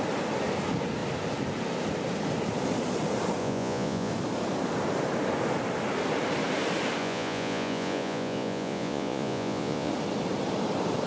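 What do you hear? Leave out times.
Ocean surf breaking on a sandy, rocky beach: a steady rushing wash of waves that rises and falls a little.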